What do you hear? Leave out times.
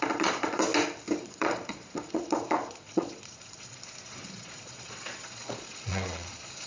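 A cooking utensil stirring a thick onion-and-spice paste in a hot pan.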